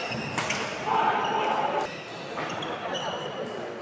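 Badminton rally in a large hall: rackets strike the shuttlecock with sharp smacks, about half a second in and again at two seconds, and shoes squeak briefly on the wooden court. A voice calls out between the hits.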